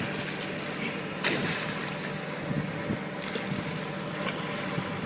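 Prawn trawler's engine running with a steady low drone under wind and sea noise, broken by two short sharp sounds about two seconds apart.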